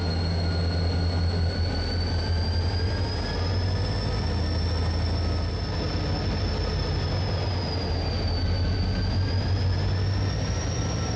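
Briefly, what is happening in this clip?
Train rolling on the QNS&L Railway: a steady low rumble of wheels on rails with a high-pitched wheel squeal that wavers slowly up and down in pitch.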